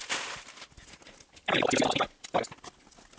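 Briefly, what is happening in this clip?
Brown kraft packing paper rustling as it is pulled off a cardboard shipping box.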